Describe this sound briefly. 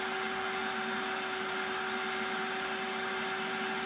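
Electric food processor motor running steadily, grinding dried green onion tops into powder.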